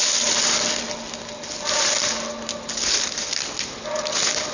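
Footsteps crunching through dry fallen leaves and twigs, about one step a second, with a few sharp snaps of small sticks underfoot.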